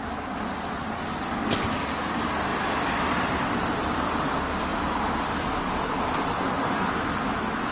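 Outdoor garden ambience: a steady background hiss with a thin, steady high tone, and a short cluster of sharp high clicks or chirps about a second in.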